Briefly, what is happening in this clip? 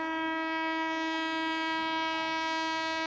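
WAP-4 electric locomotive's horn sounding one long, steady blast on a single pitch, slowly growing louder as the train approaches.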